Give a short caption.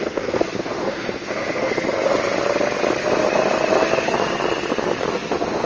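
Yamaha V-Max 1200's V4 engine running on the move.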